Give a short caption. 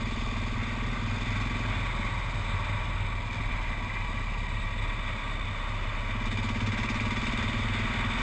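Motorcycle engine running at a fairly steady cruise, a low, even hum that holds without sharp revs, over a steady rushing noise.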